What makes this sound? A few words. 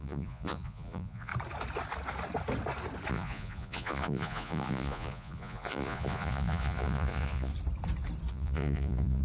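fish splashing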